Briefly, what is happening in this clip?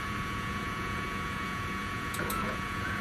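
Steady electrical whine and hum of a 3018 CNC router's powered stepper motors and drivers as the Z axis is lowered slowly onto a slip of paper to set the tool's zero.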